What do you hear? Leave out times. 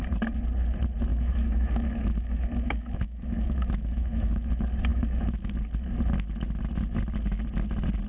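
Mountain bike ridden fast over a dirt singletrack, heard from a camera on the bike: a steady low rumble of wind on the microphone and tyres on dirt, with frequent rattles and knocks as the bike goes over bumps.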